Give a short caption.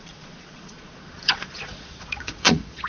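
Canoe paddle strokes through calm lake water, a few soft swishes and splashes, with several sharp knocks on the canoe.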